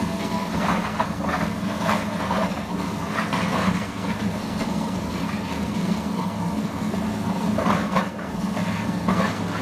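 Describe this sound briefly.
Enma GS-series sound-proof plastic granulator running: a steady hum with several constant tones.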